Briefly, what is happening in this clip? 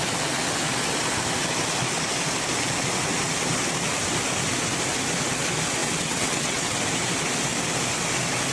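Waterfall: a thin cascade of water falling down a rock face and splashing into a shallow pool, a steady rushing hiss.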